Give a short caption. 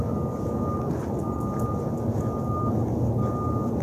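A vehicle's reversing alarm beeping.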